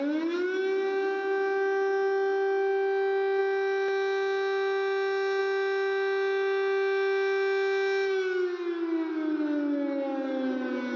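Loud air-raid siren sounding an air-strike alert. It rises in pitch over about a second, holds one steady tone, then starts sliding slowly down in pitch about three-quarters of the way through.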